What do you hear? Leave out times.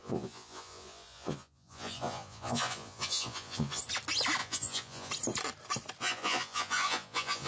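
Clear plastic packaging wrap crinkling and rustling in irregular bursts as it is handled and pulled off the parts of a boxed stand mixer.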